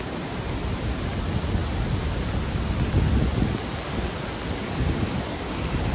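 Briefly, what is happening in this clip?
Steady rush of whitewater from the Yellowstone River's rapids and falls, with wind gusting on the microphone in uneven low rumbles.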